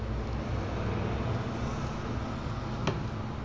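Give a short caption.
Steady sizzling of bread slices toasting on a flat-top griddle, over a low steady hum. Light clicks and scrapes of a metal spoon spreading sauce on the bread.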